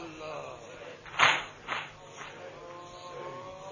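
Rhythmic slaps keeping time in a mourning recitation, typical of chest-beating. A sharp slap about one and a half seconds in is followed by a softer one about half a second later, with a faint voice holding a note near the end.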